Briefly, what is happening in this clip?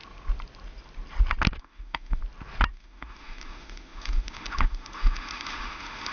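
Footsteps over rock with camera handling noise.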